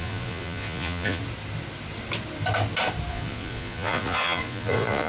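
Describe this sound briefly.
A few sharp clinks and knocks of kitchenware being handled as graham crackers are dipped in cream on a plate and laid into a plastic tub.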